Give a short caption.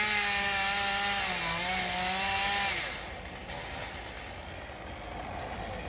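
A brush chipper runs steadily with a strong low hum and a held tone.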